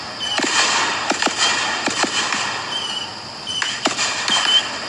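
Aerial firework shells bursting in a run of sharp bangs, about ten in all, several coming in quick pairs.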